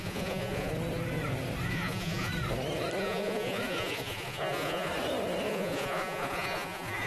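Two cats mating, with a low, wavering, drawn-out yowl from the pair. A bird calls a run of short repeated notes, about two a second, from about half a second in to about three and a half seconds in.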